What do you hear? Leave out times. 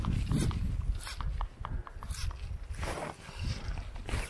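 Wind rumbling unevenly on the microphone, with light clicks and a few brief swishes from fly line being handled and cast.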